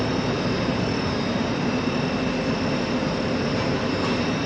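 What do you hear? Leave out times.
Butyl rubber sheet production line running: a steady machine hum and whir from its motors and rollers, with a few steady high whining tones and occasional faint clicks.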